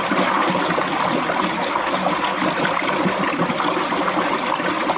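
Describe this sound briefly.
Stream water running over rocks, with splashing as a plucked duck is rinsed in the current, and a thin steady high-pitched tone above it.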